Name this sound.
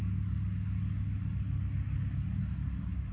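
aircraft engine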